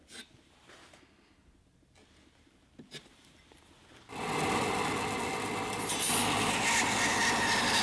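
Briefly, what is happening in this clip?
A few faint scrapes and taps of hand tools on wood.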